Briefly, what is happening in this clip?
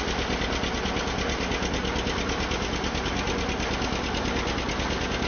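John Deere 60 tractor's two-cylinder engine running steadily with a rapid popping beat, together with the whirring of the PTO-driven Fox one-row forage harvester chopping corn.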